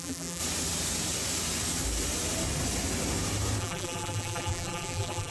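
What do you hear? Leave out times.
Hot tap running, a steady hiss of water.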